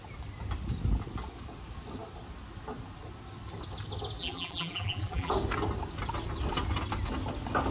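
Birds calling, with a short falling run of high chirps around the middle. Under them runs the faint low noise of a ride-on mower, growing louder as it comes closer.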